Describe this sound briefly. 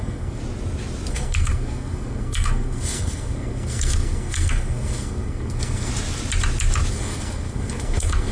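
Computer keyboard keys clicking in scattered, irregular presses, some in quick little runs, over a low steady hum.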